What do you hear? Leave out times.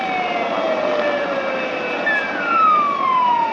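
Fire engine siren wailing.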